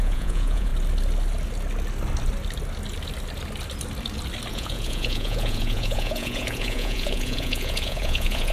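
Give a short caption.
Water pouring from the carved mask spouts of a stone wall fountain and splashing into its basin, a steady trickling.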